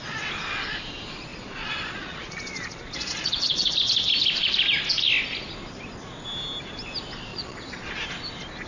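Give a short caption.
Forest birds calling and chirping over a steady background hiss.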